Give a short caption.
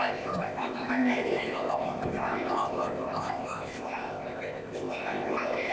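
Indistinct chatter of many voices talking at once in a gymnasium, with a hall echo.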